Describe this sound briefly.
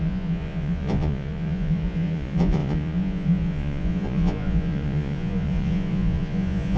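Gondola lift cabin moving through the lift station, heard from inside the cabin: a steady low mechanical hum with scattered clicks and knocks from the running gear.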